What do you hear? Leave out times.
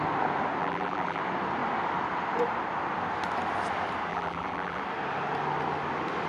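Steady rushing outdoor background noise.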